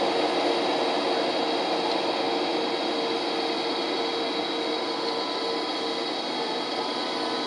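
DB Class 101 electric locomotive running its cooling blowers and traction equipment at the head of an Intercity train as it starts to pull away: a steady rushing hum with several steady whining tones on top.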